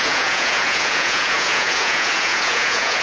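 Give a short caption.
Audience clapping loudly and steadily.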